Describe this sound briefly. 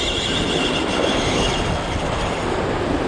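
Surf breaking and washing around the shallows, with wind buffeting the microphone.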